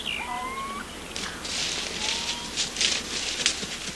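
Woodland birds chirping with a few short rising whistles, then from about a second and a half in a dense run of high rustling crackles, over a steady low hum.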